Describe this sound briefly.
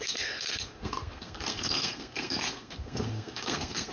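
Metal hand tools, ratchets among them, clinking and rattling as they are dug out and handled, in irregular bursts of clatter.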